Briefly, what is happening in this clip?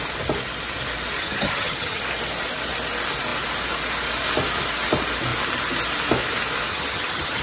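Sliced beef and broccoli sizzling steadily in a hot wok while being stirred with a wooden spoon, with occasional sharp clicks and knocks of the spoon against the pan.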